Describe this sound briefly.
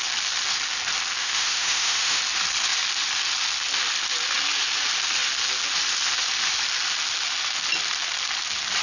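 Yakisoba noodles, cabbage and pork sizzling in a hot frying pan and stirred with chopsticks.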